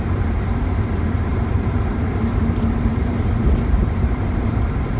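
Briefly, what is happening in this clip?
Steady low rumble of road and engine noise heard from inside a moving car's cabin while it drives along at an even speed.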